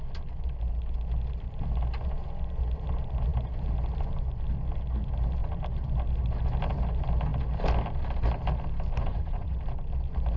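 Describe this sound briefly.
Ford Fiesta 1.2 engine running hard under racing load, heard from inside the cabin with a heavy low rumble.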